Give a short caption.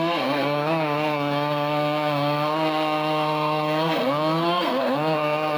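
Two-stroke chainsaw bucking a large trembesi (rain tree) log.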